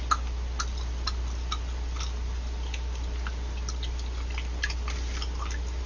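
Red velvet macarons being chewed close to the microphone: soft, moist mouth clicks and smacks, a few a second. A steady low hum runs underneath.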